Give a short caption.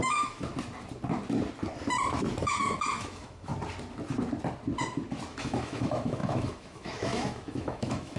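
Young Labradoodle puppies playing.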